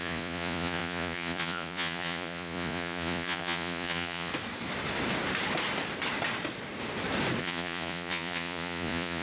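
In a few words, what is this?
freight train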